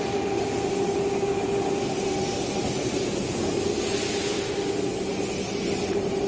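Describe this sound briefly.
Electric motors of a four-post locomotive lifting jack running with a steady hum while a locomotive body is raised off its bogies. Over the hum come a few louder spells of hiss.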